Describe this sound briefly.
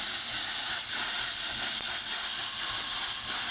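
H1000L vertical orbital coil wrapping machine running, its ring winding paper tape around a coil.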